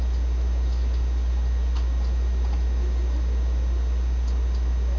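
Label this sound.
hum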